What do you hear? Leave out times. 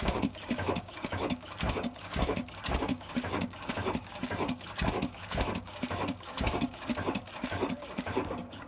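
Old Ruston stationary diesel engine running at a steady speed, giving an even, rhythmic beat over a constant low hum.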